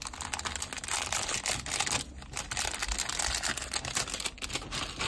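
Stickers and plastic sticker bags being handled and sorted by hand: crackly crinkling and rustling with many small clicks.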